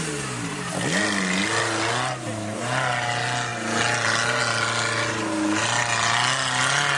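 Off-road 4x4's engine revving hard, its pitch dropping and climbing again several times, with a deep dip about half a second in and another near two and a half seconds in.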